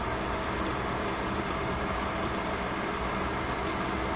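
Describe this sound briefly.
Fish fillets cooking on foil in a covered pan, a faint sizzle under a steady hum.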